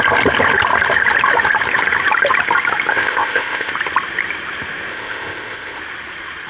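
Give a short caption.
Launch wave from a side-launched ship.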